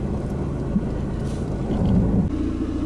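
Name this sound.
truck engine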